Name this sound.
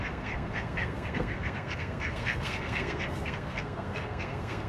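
poultry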